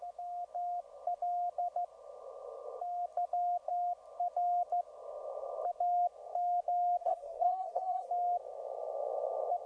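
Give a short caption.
Morse code (CW) signal heard on a shortwave WebSDR receiver: a tone of about 700 Hz keyed in dots and dashes over band static. An audio filter narrows the static to a band of hiss around the tone, and the hiss swells as the equalizer's peak is boosted.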